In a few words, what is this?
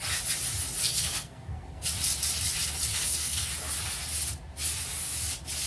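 spray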